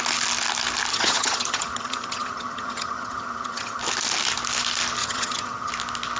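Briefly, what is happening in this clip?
Foil pouches of Pop-Tarts toaster pastries crinkling in bursts as they are handled and one is pulled open.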